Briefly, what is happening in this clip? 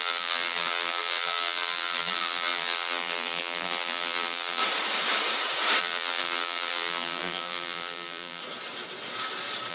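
GNG mid-drive e-bike conversion motor running and driving the bike's drivetrain.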